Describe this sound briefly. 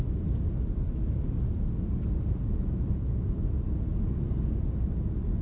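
Steady low rumble of an Airbus A330-300's jet engines and rushing air, heard from inside the passenger cabin during the climb just after takeoff.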